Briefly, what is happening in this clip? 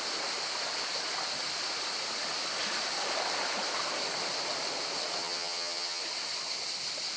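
Sea waves washing in over rocks.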